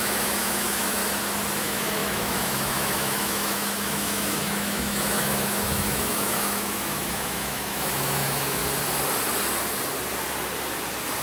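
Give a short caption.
Wet vacuum running, with a steady hum and rushing hiss as its floor tool sucks soapy cleaning solution off a tiled floor.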